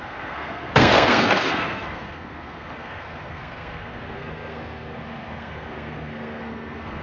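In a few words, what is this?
car crash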